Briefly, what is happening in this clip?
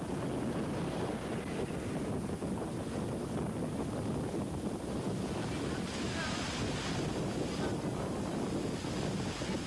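Strong wind blowing across the microphone, a steady loud rush.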